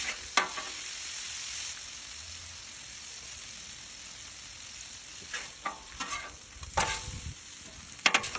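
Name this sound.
griddle sizzle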